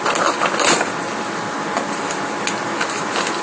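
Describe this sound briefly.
Scissors snipping through a taped plastic mailing bag, with light crinkling of the plastic. The snips are faint and irregular.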